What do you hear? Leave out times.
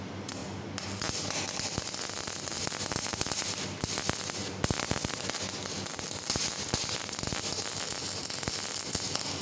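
MAG (CO2-shielded MIG) welding arc on a steel corner joint. After a steady hum.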